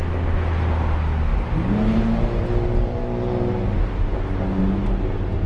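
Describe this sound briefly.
BMW Z4 35is's twin-turbo straight-six engine running on the move over steady road and tyre noise.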